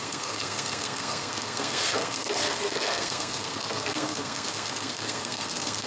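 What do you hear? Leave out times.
Chicken wings sizzling on a hot Griddle Master flat-top griddle: a steady frying hiss with a fine crackle.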